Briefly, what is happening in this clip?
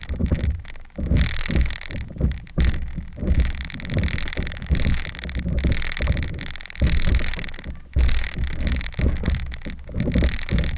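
Lake water slapping and splashing against the nose of a stand-up paddleboard right at the camera, with uneven low thumps as the board meets small waves.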